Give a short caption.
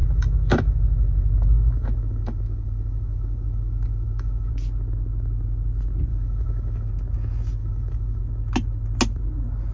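Low, steady rumble of the BMW M5 Competition's 4.4-litre twin-turbo V8 on the move.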